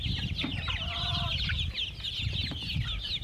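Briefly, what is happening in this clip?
A flock of young chickens peeping continuously, many short high downward-sliding chirps overlapping.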